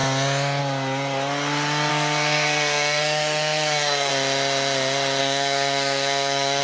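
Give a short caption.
Stihl MS881 two-stroke chainsaw running under load in a Logosol wide chainsaw mill, ripping a slab lengthwise through a log. The engine holds a steady pitch that wavers slightly as the cut goes.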